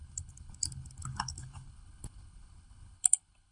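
Computer keyboard keys clicking faintly and irregularly as a word is typed, then a couple of sharper clicks near the end.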